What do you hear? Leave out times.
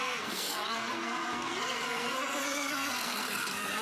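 Several radio-controlled racing boats running flat out together, their motors whining at high revs, the overlapping pitches rising and falling as the boats lap the course.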